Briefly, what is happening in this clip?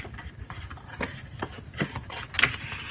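Die-cut paper being folded and creased by hand: irregular soft crinkles, rustles and light taps of paper against the cutting mat.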